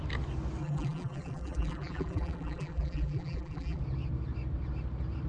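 Steady low hum of a boat's engine running, with a quick, even chirping repeated several times a second over it.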